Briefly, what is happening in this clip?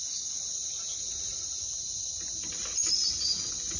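Lovebirds chirping.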